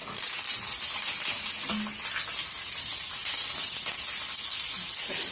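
Sliced onions hit hot oil in a small kadai during a tempering with mustard seeds, cumin, dried red chillies and curry leaves. They go in with a loud sizzle under half a second in, then fry with a steady, crackling sizzle.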